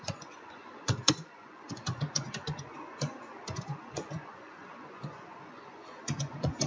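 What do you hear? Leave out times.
Typing on a computer keyboard: irregular runs of key clicks.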